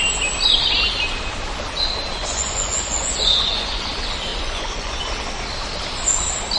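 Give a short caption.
Small birds calling in many short, high chirps and trills over a steady, even hiss of flowing water from a small river.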